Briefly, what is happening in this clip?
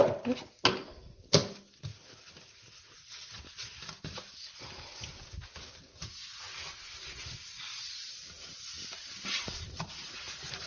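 Magic eraser sponge scrubbing a sink basin sprayed with bleach cleaner: a steady, scratchy rubbing.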